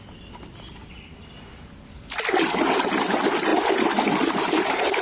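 Water running and splashing, starting suddenly about two seconds in, as a muddy toy animal is rinsed clean.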